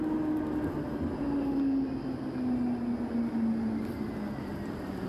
Sound effects > Vehicles
18tram tostoptown
A tram is slowing doiwn speed as it is approaching a stop. Recorded in Tampere with a Samsung phone.
public-transport, traffic, tram